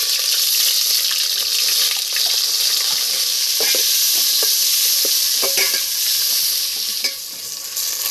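Sliced red onions sizzling as they fry in hot mustard oil in a metal pot, with a spoon stirring and knocking against the pot several times in the middle.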